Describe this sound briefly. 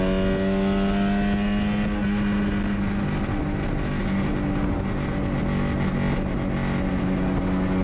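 MGB race car's engine heard from on board, pulling hard under acceleration.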